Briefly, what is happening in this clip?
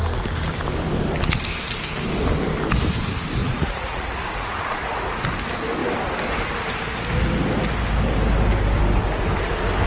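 Wind buffeting the microphone over a steady rush of heavy rain and wet-tyre hiss from an electric scooter riding through a downpour.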